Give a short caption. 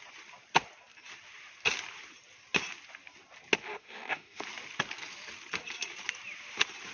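A hand-held blade chopping into the fibrous crown of a felled coconut palm.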